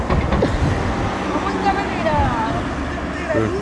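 Low, steady motor-vehicle rumble from the quad and the road beside it, with scattered voices. Near the end a rising tone starts and settles into a long, steady held note.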